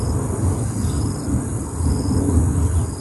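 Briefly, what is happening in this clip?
Riverside insects chirping steadily.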